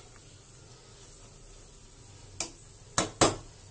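A few sharp knocks of a metal spatula against the frying pan: one about two and a half seconds in, then two close together, over a faint steady hum.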